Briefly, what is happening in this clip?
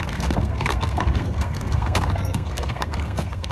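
Hooves of several ridden horses clip-clopping at a walk over sandy ground, irregular sharp hoof strikes over a steady low rumble.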